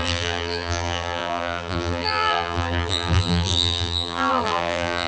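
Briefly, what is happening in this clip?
A basketball dribbled on a hardwood gym floor, thudding repeatedly under the chatter and shouts of the crowd and players, echoing in the gymnasium.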